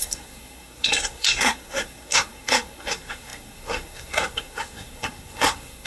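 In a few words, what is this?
chewing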